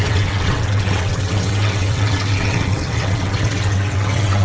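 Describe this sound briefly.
Aquarium pump and filter running.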